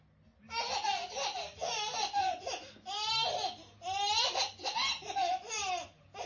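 Baby laughing hard in repeated high-pitched peals, starting about half a second in, with short catches of breath between runs.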